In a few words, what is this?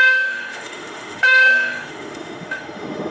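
crossing bell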